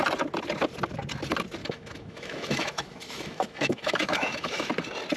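Irregular plastic clicks and knocks of hands working the safety-lock electrical plug on an EVAP vent valve, trying to release and unplug it.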